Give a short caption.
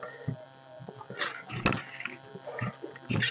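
Eating by hand from stainless steel plates: fingers scooping rice against the metal, with short clinks and chewing and mouth sounds.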